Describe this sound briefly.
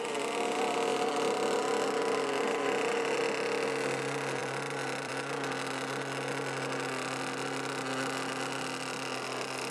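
Radio-controlled model speedboat running at high speed, its motor giving a steady high-pitched whine.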